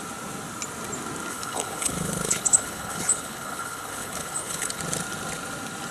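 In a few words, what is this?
small birds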